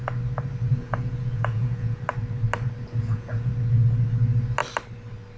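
A person drinking soda from a glass bottle: a run of short, irregular clicks from swallowing and from the bottle at the lips, with two sharper clicks close together near the end.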